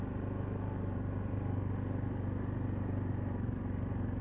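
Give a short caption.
Engine of a small vehicle running at a steady pace while being driven, with an even note that hardly changes.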